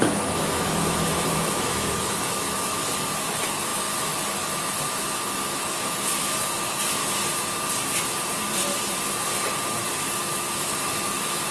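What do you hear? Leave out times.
Small drum coffee roaster running, its cooling-tray fan and stirring arms turning over a freshly roasted batch of beans: a steady machine hum with a thin steady whine.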